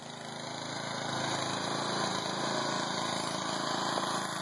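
Small single-cylinder engine of a motorized wheelbarrow (muck truck) running steadily as the machine is driven along.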